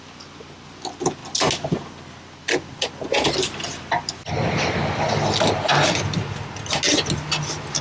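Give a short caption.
Parts being handled and fitted by hand: irregular clicks and knocks.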